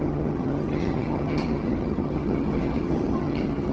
Мичуринский проспект, Москва, Россия - In the subway train